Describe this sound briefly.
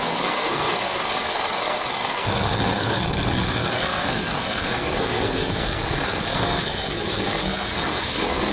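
Marx toy train running along metal track: steady whirring and rattling of its small electric motor and wheels.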